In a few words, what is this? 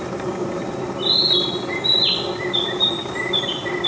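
bird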